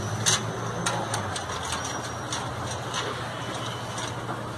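Chain-link fence mesh clinking and rattling in short, irregular clicks as a tension bar is worked down through it. A steady low engine hum runs underneath.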